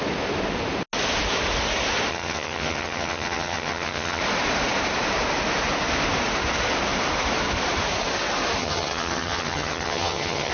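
Steady rushing of a mountain stream over the rocks of a gorge, with low wind rumble on the microphone. The sound cuts out for an instant about a second in, and there is a single thump near the end.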